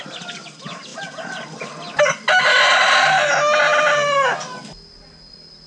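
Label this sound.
rooster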